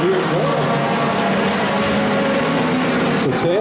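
Race car engines of a field of stock cars running at speed around a short oval, a loud, dense, steady sound with several engine notes layered together.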